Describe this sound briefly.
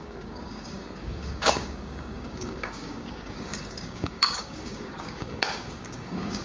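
Irregular metallic clinks and taps from small stainless-steel tumblers being handled as frozen kulfi is worked out of them and laid on a plastic plate.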